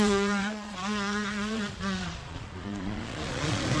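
Dirt bike engine buzzing at high revs, its pitch wavering as the throttle works, then dropping away about two seconds in; engine sound builds again near the end.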